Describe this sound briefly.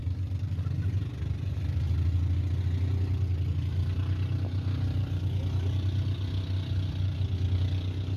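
Outrigger boat's (bangka's) engine running steadily at cruising speed, with the hiss of spray and water rushing past the hull.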